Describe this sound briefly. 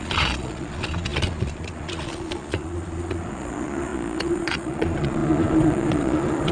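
Metal clicks and scrapes from handling a stainless triple-wall chimney pipe and tightening a sheet-metal band clamp around it.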